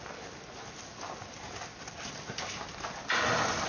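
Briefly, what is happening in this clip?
Sheep hooves scuffling and clattering on dirt as the flock moves off.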